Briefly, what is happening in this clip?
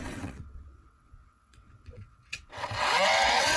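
HO scale Thomas the Tank Engine model locomotive running on the track: the whir of its small electric motor and its wheels on the rails, swelling and fading in several long stretches as it passes.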